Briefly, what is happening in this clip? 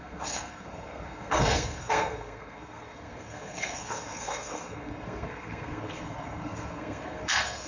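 Kitchen clatter: a handful of sharp clinks and knocks of pots, dishes and utensils.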